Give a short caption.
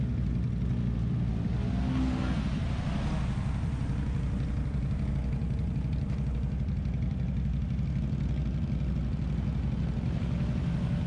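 Several ATV engines running in a flooded mud hole.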